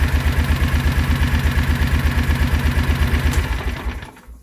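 Kawasaki Mule 4010 engine idling with an even, rapid pulse on its first run after a fresh oil and filter change, which fills the new filter with oil. It winds down and stops about four seconds in as it is shut off.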